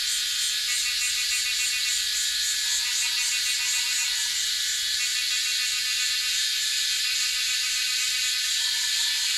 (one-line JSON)
{"title": "華龍巷, 南投縣魚池鄉 - Faced with the forest", "date": "2016-06-08 08:06:00", "description": "Faced with the forest, Cicada sounds", "latitude": "23.93", "longitude": "120.89", "altitude": "754", "timezone": "Asia/Taipei"}